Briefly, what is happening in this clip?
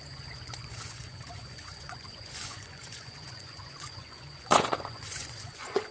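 Water trickling, with splashing now and then.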